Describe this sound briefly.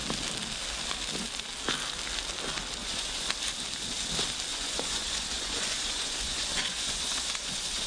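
Seafood paella simmering and sizzling in a wide steel pan over a wood fire, a steady hiss with scattered crackles and clicks from the fire and the stirring spatula.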